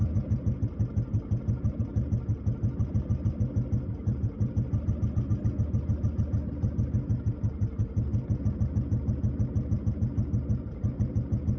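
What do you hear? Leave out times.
Motorcycle engine idling with a steady, even pulse, briefly breaking off a few times.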